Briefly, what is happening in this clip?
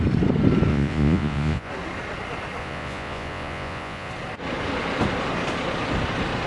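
Heavy diesel vehicle engine running.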